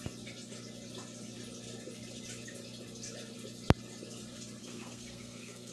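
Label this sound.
aquarium water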